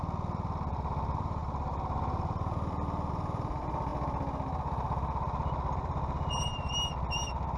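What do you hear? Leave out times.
Go-kart engine running at low revs right behind the seat, a steady low rumble as the kart rolls slowly through the pits.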